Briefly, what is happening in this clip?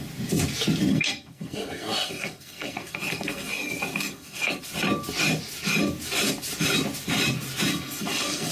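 Heavy cast-iron faceplate being screwed by hand onto a Colchester lathe's threaded spindle nose, its metal threads scraping and grating.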